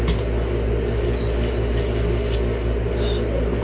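Steady low hum with faint room noise, and a few faint high chirps about half a second in.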